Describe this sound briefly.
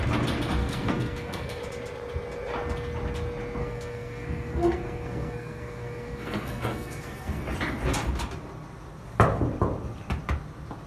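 Schumacher freight elevator in operation: a call button clicks.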